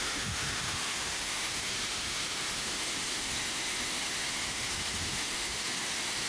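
Steady hiss of water spraying from garden watering, running evenly with no break.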